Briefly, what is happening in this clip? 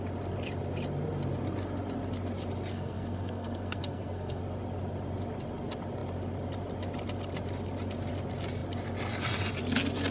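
Close-up chewing and small mouth clicks of someone eating a burger and fries, over a steady low hum in the car cabin.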